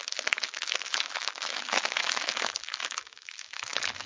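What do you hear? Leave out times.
Hard plastic bubble wrap, folded in layers, being squeezed and rubbed by hand: a dense crackle of many small clicks that comes in waves.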